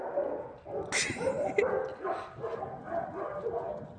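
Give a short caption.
A young dog whining and yipping over and over while held in a sit-stay waiting for its toy.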